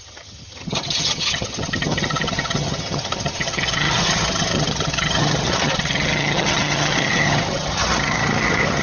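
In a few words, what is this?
ATV engine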